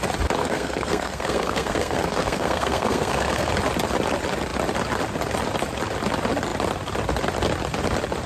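Steady rain falling on a plastic tarp overhead.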